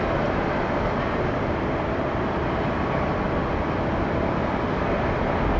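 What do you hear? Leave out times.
Steady shipyard ambience from afar: an even hum and hiss with no distinct knocks or events.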